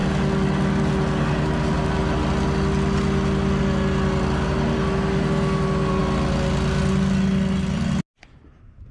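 Walker riding mower with its GHS grass-catcher running steadily while mowing: a steady engine hum under a dense rushing noise. It cuts off abruptly about eight seconds in.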